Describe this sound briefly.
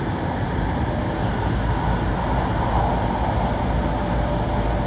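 Cabin noise inside a Kyushu Shinkansen 800 series train running at speed through a tunnel: a steady, dense rush and rumble.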